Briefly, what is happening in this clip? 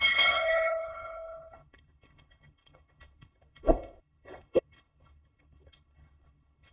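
Close-miked eating: a man chewing and tearing roast chicken with his fingers, with faint mouth clicks and smacks and a few sharp knocks.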